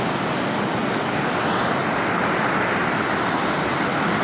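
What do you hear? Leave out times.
Rushing mountain stream cascading over rocks and small waterfalls, a steady noise of water.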